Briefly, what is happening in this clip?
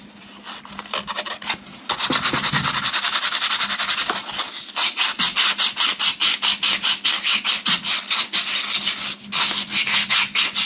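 Cloth rubbed briskly over a wooden Opinel knife handle: a steady rub.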